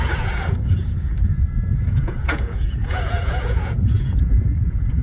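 Axial SCX10 III RC crawler's electric motor and geared drivetrain whining in short bursts of throttle as it claws at a steep, muddy climb, over a steady low rumble, with a sharp click about halfway through.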